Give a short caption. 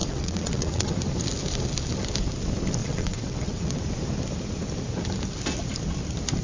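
Fire burning in a fireplace, crackling with irregular sharp pops over a steady low rumble.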